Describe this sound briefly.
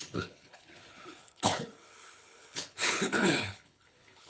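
A man coughing and gagging in several short, harsh bursts.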